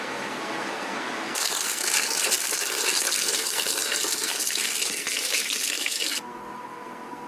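Water splashing and trickling in a bucket of ice water as the small pump circulates it through clear vinyl tubing, for about five seconds after a steady rushing noise. It cuts off abruptly near the end to a quieter steady hum.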